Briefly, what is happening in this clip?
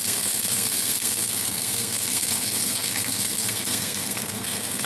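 Mayao fish pieces sizzling and crackling as they pan-fry in a little cooking oil in a nonstick wok, with soft scrapes of a silicone spatula as the pieces are turned and moved. A steady low hum runs underneath.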